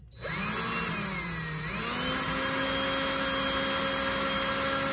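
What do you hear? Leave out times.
Electric drill boring a small hole through the metal housing of a Telechron clock rotor.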